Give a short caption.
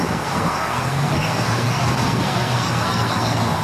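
Cessna 152's engine running at taxi power, heard from a distance.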